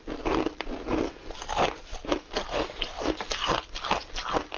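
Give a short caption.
Biting and chewing of powder-coated frozen ice chunks, close to a clip-on microphone: a rapid, continuous run of crisp crunches as the ice is broken between the teeth.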